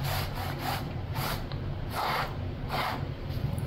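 Cloth rag rubbed over wet acrylic paint on a painted panel to lift paint off. It makes a series of faint, short rubbing strokes, about two a second, that stop shortly before the end.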